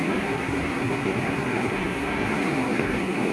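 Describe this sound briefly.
Running noise inside the motor car of an ex-JR East 205 series electric commuter train at steady speed: a constant traction-motor and gear hum that holds its pitch over wheel-on-rail rumble, with a few short clicks from rail joints.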